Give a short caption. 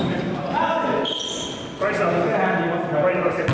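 A basketball bouncing on a hardwood gym floor in live play, with sharp impacts now and then, over players' indistinct voices in a large gym.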